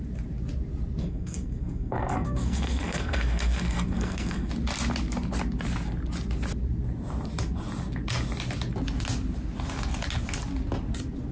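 Paper packaging rustling and crinkling as it is folded around a small parcel, with washi tape being pulled off its roll and torn. Quiet and irregular, with a louder rustle about one and a half seconds in and two sharp clicks later on.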